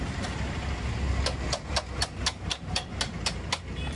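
A run of about ten sharp metallic clicks, evenly spaced at about four a second, from work on a motorcycle's rear wheel and tyre, over a low steady hum.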